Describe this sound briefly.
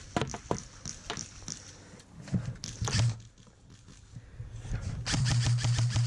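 Airsoft rifle firing in several rapid bursts of sharp clicks, with a low mechanical hum under each burst.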